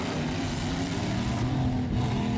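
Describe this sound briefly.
Demolition derby cars' engines revving up and down, several at once, over a loud steady din of running engines.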